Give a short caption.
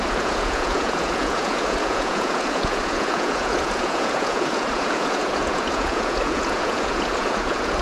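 Shallow mountain river rushing steadily over rocks and riffles.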